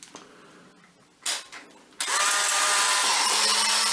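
Polaroid 1000 instant camera firing: a sharp shutter click about one and a half seconds in, then the camera's motor whirring steadily for about two seconds as it drives the exposed print out of the front slot.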